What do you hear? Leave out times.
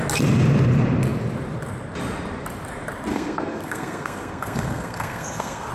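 Table tennis ball clicking sharply off paddles and the table during rallies.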